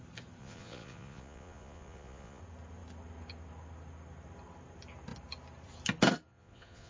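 Small clicks and light rustling from hands handling a power adapter's stripped wire, with a brief loud clatter about six seconds in, over a low steady hum.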